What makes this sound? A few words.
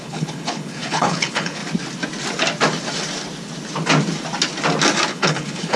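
foil windscreen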